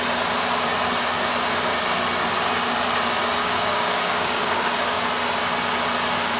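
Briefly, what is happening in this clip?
Iseki ER470 combine harvester running steadily while it harvests rice.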